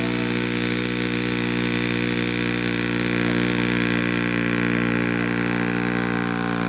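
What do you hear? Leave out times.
Vintage tractor engines running with a rough, pulsing sound.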